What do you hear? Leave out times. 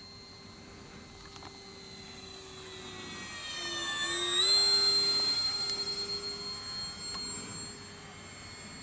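Electric motor and propeller of an 800 mm Hawker Tempest foam RC warbird whining in flight.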